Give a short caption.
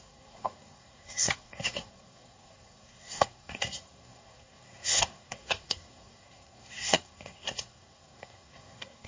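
Photocards being handled and swapped by hand: scattered short clicks of card against card, with a few longer sliding swishes as a card is drawn from the stack.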